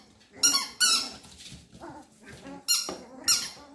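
Papillon puppies squealing and yipping as they play-fight, a series of about five short, high-pitched squeaky cries.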